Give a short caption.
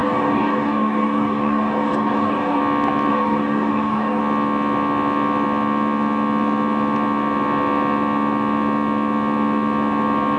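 Airbus A320's twin jet engines heard from inside the cabin during the climb after takeoff: a steady drone with several constant humming tones that do not change.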